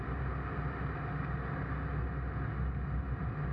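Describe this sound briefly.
ICP Bingo ultralight's engine and propeller running at a steady cruise, heard as a loud, even drone inside the cockpit.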